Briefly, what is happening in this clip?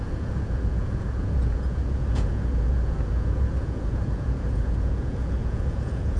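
Steady low rumble of the Amtrak California Zephyr passenger train running at speed, heard from on board, with wheel-on-rail noise.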